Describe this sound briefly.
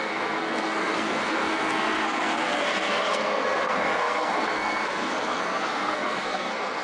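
Steady outdoor background noise: a hiss with a faint constant machine hum.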